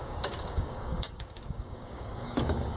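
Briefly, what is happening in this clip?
A few sharp knocks and taps over a low, uneven rumble of wind on the microphone.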